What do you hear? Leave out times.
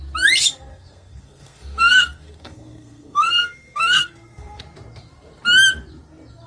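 Baby macaque crying over and over.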